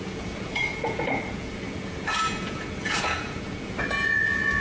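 Utensils and containers clinking and knocking on a kitchen counter as seasonings are handled, about five separate clinks, the one near the end ringing on for about a second.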